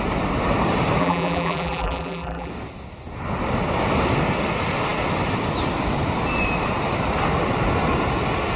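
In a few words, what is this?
sea waves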